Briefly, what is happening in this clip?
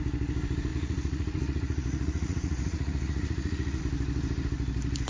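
Ducati Hyperstrada's V-twin engine running at a steady, even pace with a fast pulsing beat.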